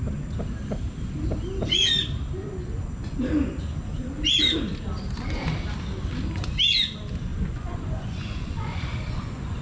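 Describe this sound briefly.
Birds calling in an aviary.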